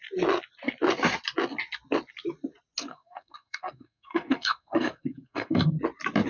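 A person eating dhido with mustard greens and chicken: irregular chewing, biting and mouth clicks, with no talking.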